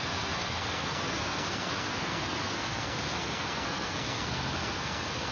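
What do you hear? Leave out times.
Heavy rain pouring down, a loud, steady, even hiss.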